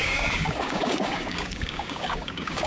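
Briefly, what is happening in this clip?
Spinning reel being cranked as a hooked crappie is reeled in toward the boat, with water sloshing against the hull and a steady low rumble underneath.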